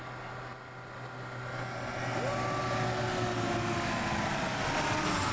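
Mercedes-Benz Sprinter van driving up the road and passing close by, its engine and tyre noise growing steadily louder as it approaches.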